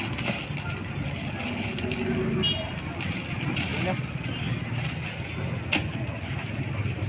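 Indistinct voices over steady outdoor street noise, with the rustle of non-woven bags being handled and filled in cardboard boxes; a sharp click about five and a half seconds in.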